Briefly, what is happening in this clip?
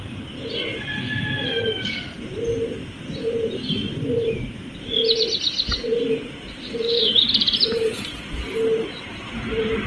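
Birds calling.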